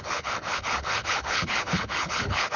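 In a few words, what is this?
sanding block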